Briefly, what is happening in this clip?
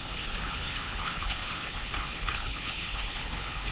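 Snowboard sliding and scraping over icy, hard-packed snow, with wind rushing over the helmet camera's microphone: a steady hiss over a low rumble.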